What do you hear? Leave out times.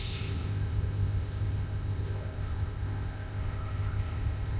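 Amtrak GE Genesis diesel locomotive and its passenger train rumbling as they roll slowly away.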